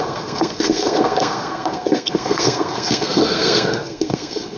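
Small clicks, taps and rubbing of plastic and metal parts as a drive motor and its belt are fitted by hand into a CD player's plastic tray-loading mechanism.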